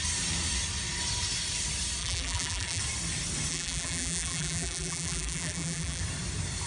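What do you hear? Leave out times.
Freight train rolling through a rail yard: a steady low rumble under a continuous hiss of wheels on rail, with a faint thin wheel squeal coming and going.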